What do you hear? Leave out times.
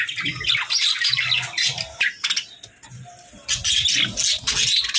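A flock of budgerigars chattering and warbling together: fast runs of chirps, squeaks and squawks, with a few short lulls.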